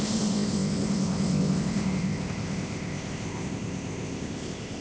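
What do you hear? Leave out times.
Fendt tractor's diesel engine running steadily as it drives over a maize silage clamp, compacting the chopped maize.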